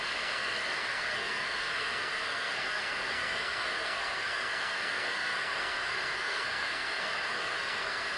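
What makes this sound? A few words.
radio static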